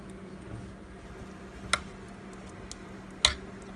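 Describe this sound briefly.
Several short sharp clicks and light knocks spaced irregularly.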